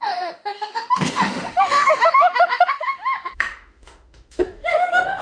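People laughing hard in repeated bursts, with a few sharp taps in a short lull near the middle.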